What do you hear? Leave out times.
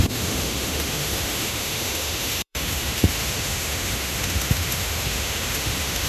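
Steady rain falling.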